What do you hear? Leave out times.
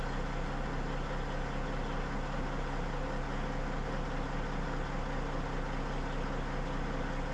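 Narrow-gauge steam locomotive, heard from the cab, coming to a stand.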